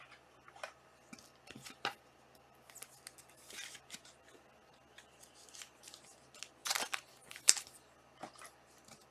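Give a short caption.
Trading card packs being torn open and the cards handled: scattered short rustles of foil wrappers, with snaps and taps at irregular intervals.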